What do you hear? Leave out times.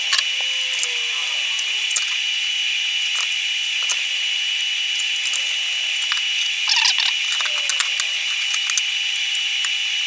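Light clicks and taps of a soldering iron and desoldering gun against the wires and fuse holder of a Commodore 128 power supply as the wires are desoldered, with a few faint squeaks.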